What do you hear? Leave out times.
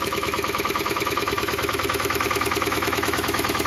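Lombardini LDA 96 single-cylinder air-cooled diesel engine of a Goldoni Export 16 HP motocultivator running steadily, a fast, even beat of firing pulses.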